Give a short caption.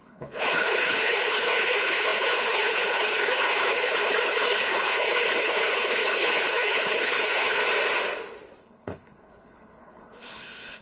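Handheld hair dryer running steadily, blown on the forehead to dry a freezing spray-on wig glue until tacky.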